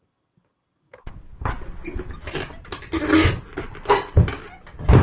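Bass drum pedal strokes: irregular beater hits with metallic clanking and rattling from the pedal, cutting in abruptly about half a second in, with two heavier low hits near the end.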